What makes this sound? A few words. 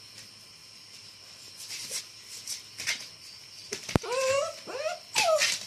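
puppy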